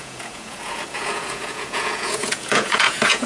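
Rotary cutter rolling across fabric on a cutting mat with a faint scratchy crunch, trimming loose threads, followed by a few sharp clicks about two and a half seconds in as the cutter is handled.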